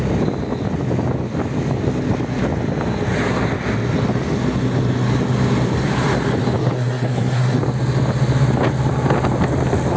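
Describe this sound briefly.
Vintage car engine running steadily at road speed, a low even hum under heavy wind rush on the microphone from travelling in an open car.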